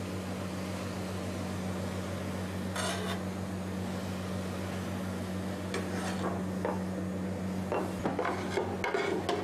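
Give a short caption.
Julienned vegetables sizzling steadily in a frying pan.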